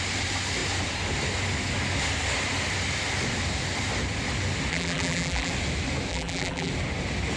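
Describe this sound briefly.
Crane-mounted hydraulic brush cleaning machine running steadily as its brushes scrub the inside walls of a coal gondola wagon.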